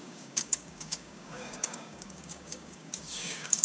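Scattered light clicks and taps of gloved fingers on a multi-layer steel head gasket and the bare block deck of an LS1 V8 as the gasket is worked loose, with a faint scrape near the end.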